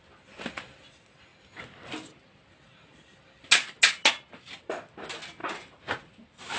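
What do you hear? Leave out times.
Sharp knocks and clatter of household things being handled.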